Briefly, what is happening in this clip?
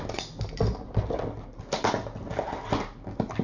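Trading-card box and packs being opened and handled by hand: irregular clicks, rustling and crinkling of cardboard and wrappers, with a sharper knock now and then.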